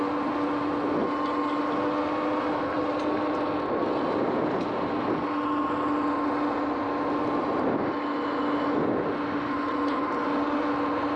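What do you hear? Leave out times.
Sur-Ron X electric dirt bike riding along a wet road: a steady high whine from the electric motor and drivetrain, creeping slowly up in pitch, with a lower hum joining it, over a continuous rushing noise.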